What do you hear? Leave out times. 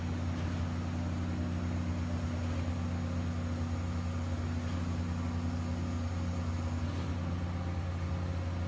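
Junjin JJRZ50-5.16HP truck-mounted concrete boom pump running steadily while pumping concrete.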